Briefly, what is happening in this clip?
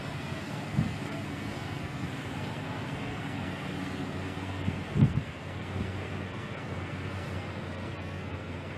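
Street traffic noise: a steady low engine hum and passing vehicles on the road.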